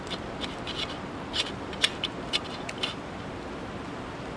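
A run of short, scratchy clicks and rubs, about a dozen in the first three seconds, over a steady background hiss.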